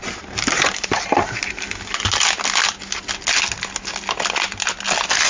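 Foil trading-card pack wrapper crinkling and crackling in the hands as it is worked and torn open, with many quick, irregular crackles.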